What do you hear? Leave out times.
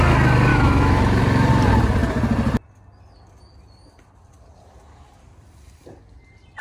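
Yamaha Grizzly 700 ATV's single-cylinder engine running under way.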